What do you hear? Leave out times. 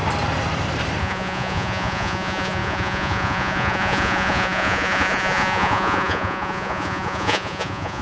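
Demolition excavator at work: its diesel engine running steadily under load.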